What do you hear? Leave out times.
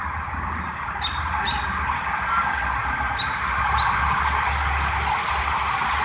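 Outdoor ambience: a steady rushing noise that slowly grows louder, with a low rumble underneath and a handful of short, high bird chirps.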